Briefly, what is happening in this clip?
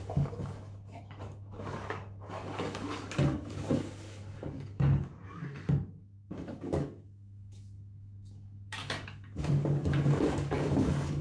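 Unboxing handling noise: a cardboard box being opened and a plastic garden pressure sprayer pulled out, with scraping, rustling and small clicks.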